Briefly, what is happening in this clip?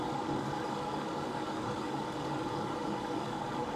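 A9521 thread-rolling machine running, its electric motor and hydraulic power unit making a steady mechanical hum with a few held tones.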